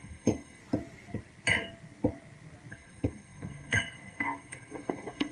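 Metal fork clinking and scraping against a glass mixing bowl while stirring shredded boiled chicken: a run of irregular light clinks, with a sharper knock about four seconds in.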